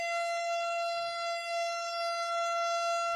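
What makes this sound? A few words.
train horn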